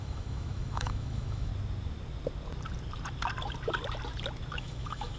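Water splashing and dripping as hands wash raw pork ribs in a steel bowl of water, with small irregular splashes from about halfway on. There is a single sharp click about half a second in, and a low steady rumble underneath.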